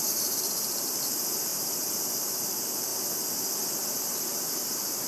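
Chorus of cicadas singing, a steady, dense, high-pitched shrilling that never breaks.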